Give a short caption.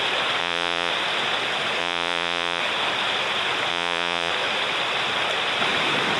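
Shallow river flowing over a stony bed.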